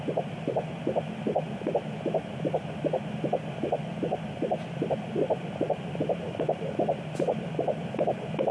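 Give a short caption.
Fetal heartbeat through a pocket fetal Doppler's speaker.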